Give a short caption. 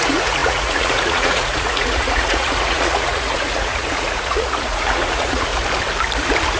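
Small shallow river running steadily over a riffle, a continuous even rush of water.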